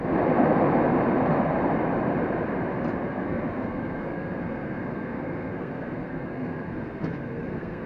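Metro train running through a tunnel, heard from the driver's cab: a steady noise of wheels on rail. It swells about half a second in, then slowly eases off.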